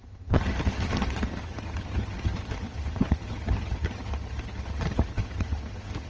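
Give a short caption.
Hiss and crackle from a silent newsreel film's blank soundtrack.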